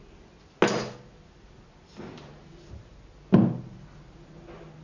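Objects being set down and handled on a tabletop: two sharp knocks, about a second in and about three and a half seconds in, each with a short ringing tail, and a fainter knock between them.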